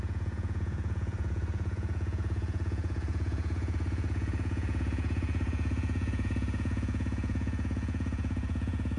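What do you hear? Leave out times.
Honda CRF250M's single-cylinder engine running through an aftermarket Moriwaki slip-on silencer.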